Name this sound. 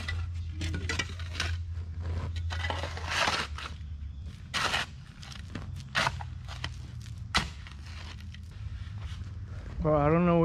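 shovel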